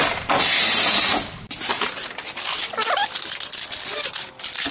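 A cardboard toy box being opened by hand: a tearing rush about half a second in, then a run of crinkles and clicks as the box and its plastic packaging are handled.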